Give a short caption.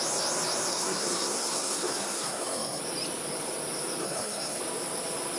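Insects chirring.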